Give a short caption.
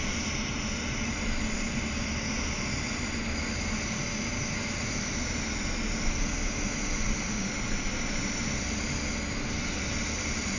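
Gravity-feed spray gun hissing steadily as compressed air atomises paint onto a car panel.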